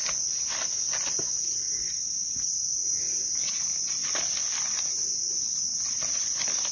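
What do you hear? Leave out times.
Steady high-pitched chorus of insects, with scattered light crackles of dry leaf litter being disturbed while mushrooms are picked.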